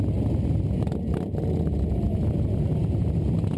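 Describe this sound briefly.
Motorcycle engines idling close by, a loud, steady low sound as a line of bikes sits almost stopped.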